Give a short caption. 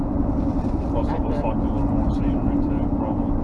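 Steady road and engine noise inside a car cabin cruising at highway speed: a constant low drone with a steady hum running through it.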